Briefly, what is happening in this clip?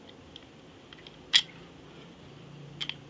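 Scattered light clicks and taps of plastic and wire as a two-gang light switch plate is handled and wired.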